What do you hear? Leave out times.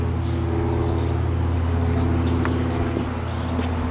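Steady, even engine drone from some motor other than the car, whose engine is off.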